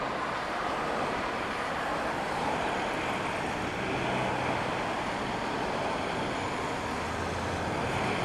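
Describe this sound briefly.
Jet airliner engines running on the runway.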